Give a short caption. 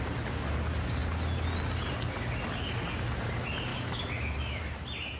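Steady rain falling, an even hiss.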